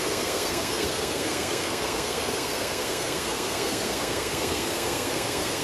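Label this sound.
waterfall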